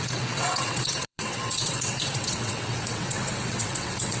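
Hot frying oil in a kadhai crackling faintly with scattered small pops, the flame just switched off after frying, broken by a brief dropout about a second in.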